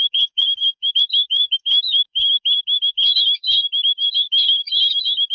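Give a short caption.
A flock of white-headed munias calling together: many rapid, high chirps overlapping almost without pause.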